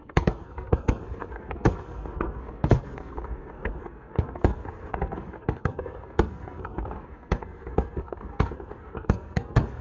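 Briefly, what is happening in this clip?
Fireworks display.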